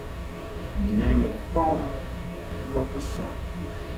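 Steady electrical hum from the sound system or recording chain, one even tone with many overtones, with a few soft spoken syllables about a second in and again around three seconds in.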